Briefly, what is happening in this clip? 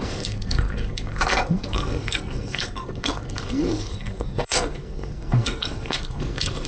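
Close-miked eating sounds of rice and chicken curry eaten by hand: chewing and wet mouth smacks, with squishing of fingers mixing curry-soaked rice on a steel plate. Irregular sharp clicks run throughout.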